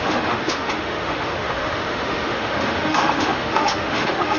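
Tractor engine idling steadily, with several sharp metal clanks and knocks as the rear scrape blade is swung on its pivot into the straight position.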